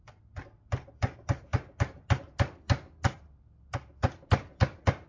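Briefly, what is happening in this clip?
Small hammer tapping retaining clips into a plastic radio dash-kit trim panel.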